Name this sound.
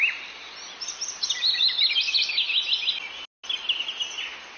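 songbird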